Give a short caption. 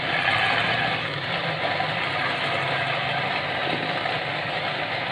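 Engines of several off-road race vehicles idling and running steadily on a rock trail.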